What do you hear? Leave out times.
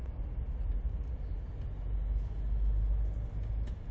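Steady low rumble inside a Roosevelt Island Tramway aerial cabin as it travels along its cables.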